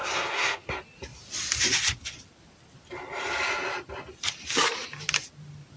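Felt-tip Sharpie marker drawing on a paperboard carton: several short scratchy strokes with brief pauses between them.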